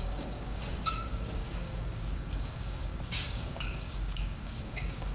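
Whiteboard marker writing on a whiteboard: a run of short scratchy strokes and brief squeaks, over a low steady hum.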